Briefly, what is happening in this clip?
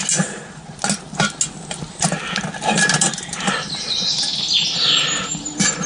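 Stainless steel Zebra billycan and its lid clinking as they are handled and set onto a Firebox stove.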